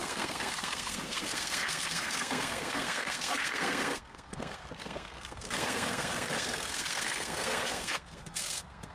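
Water spraying from a garden hose nozzle, rinsing wet concrete off tools and a plastic mixing tub. It comes in two bursts: one of about four seconds, then after a short pause another of about two and a half seconds that cuts off suddenly.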